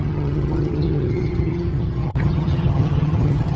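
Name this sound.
ambient rumble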